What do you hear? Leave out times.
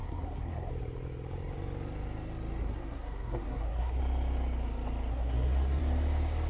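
Small Honda motorcycle engine running under way.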